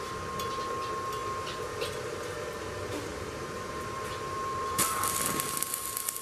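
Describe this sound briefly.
Stick (MMA) welding arc from a Daiden MIGI130 inverter welder set to 50 amps.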